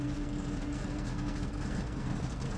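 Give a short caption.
Four-litre six-cylinder engine of a TC Bonaerense Clase A race car running steadily at low revs, heard from inside the cockpit.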